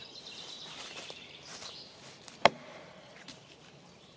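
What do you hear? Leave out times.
Axe chopping into a fallen birch log.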